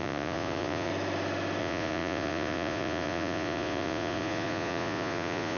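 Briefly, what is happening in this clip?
Allis-Chalmers HD-21A crawler dozer's Buda diesel engine running steadily just after being started.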